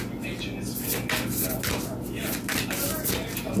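Oracle cards being shuffled and handled by hand: a run of faint, irregular soft clicks and rustles.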